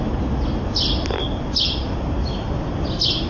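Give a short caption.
A small bird chirping over and over.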